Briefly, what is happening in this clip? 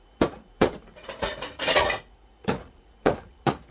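Metal spoon chipping and scraping at thick frost caked inside a mini freezer.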